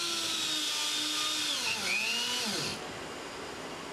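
Corded electric spin-welding tool running a steady high whine as it spins against a polyethylene tank, heating the plastic by friction. Its pitch dips about two seconds in, then winds down and stops about three seconds in.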